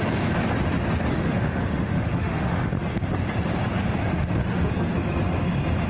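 Fast freight train's cars rolling past close by: a loud, steady rumble of steel wheels on rail, with a few sharp clicks around the middle.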